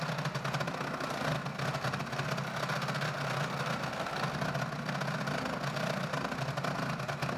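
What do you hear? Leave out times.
Cordless drill boring a 1¼-inch hole through timber, running steadily under load.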